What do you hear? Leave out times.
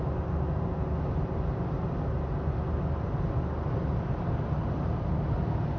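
Steady road and engine noise inside a Toyota Tacoma pickup's cabin at highway speed while it tows a travel trailer.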